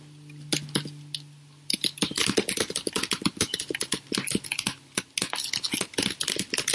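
Typing on a computer keyboard: a few keystrokes, a short pause, then a quick, steady run of key clicks from about one and a half seconds in.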